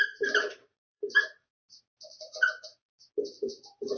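Dry-erase marker squeaking on a whiteboard while words are written: a string of short, separate squeaks and scratches, one per pen stroke.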